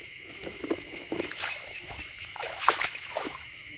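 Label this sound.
wading footsteps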